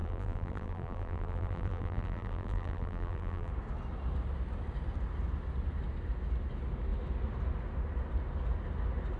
Alyth - Bonnybrook - Manchester, Calgary, AB, Canada - Train Tracks